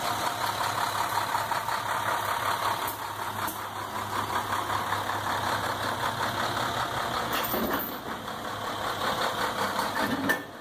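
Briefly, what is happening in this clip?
Plow truck's engine running steadily while the blade is hydraulically angled from side to side, with a few brief dips and knocks along the way.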